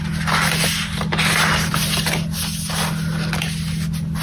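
Paper pages of a handmade art journal being turned and handled, rustling and brushing in several soft swishes, over a steady low hum.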